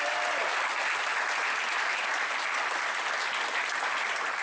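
A roomful of guests applauding steadily.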